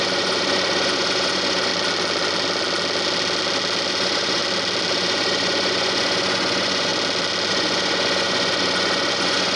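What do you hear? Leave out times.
Film projector mechanism running steadily, a machine whir that does not change with the action on screen, heard during the transfer of an old 8 mm home movie.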